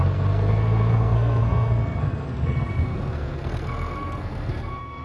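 Truck engine running steadily with a reversing beeper sounding about once a second.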